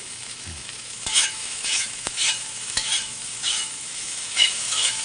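Green beans, garlic and onion sizzling in hot pancetta fat in a cast-iron pan, with a metal spatula scraping and tossing them in about seven short strokes over a steady frying hiss.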